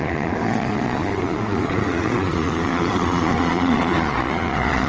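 Road traffic on a city street: cars driving past, the sound slowly growing louder as a car approaches toward the end.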